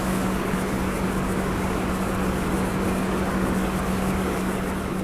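A steady mechanical drone: a constant low hum over an even rushing noise, unchanging throughout.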